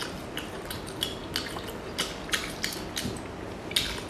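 Close-miked eating sounds: a string of short, sharp crunches and clicks, a few a second, from chewing and handling crispy fried food.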